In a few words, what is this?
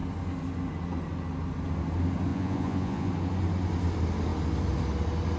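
excavator engine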